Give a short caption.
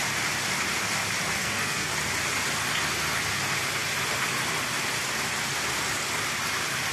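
Water pouring from a pipe in a concrete wall and splashing onto a wet concrete floor, a steady rushing hiss.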